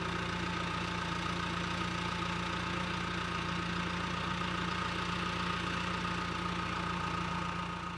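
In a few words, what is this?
engine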